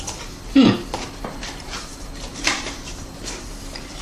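Small handling sounds from an open Pringles can as a chip is taken out: faint scattered clicks and rustles, a brief loud sound that falls sharply in pitch about a second in, and a sharp click a little before three seconds.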